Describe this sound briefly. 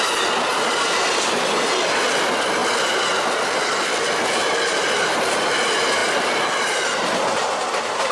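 Amtrak passenger train led by a GE P42DC diesel locomotive blowing its horn for a grade crossing: three chords, long, short, long.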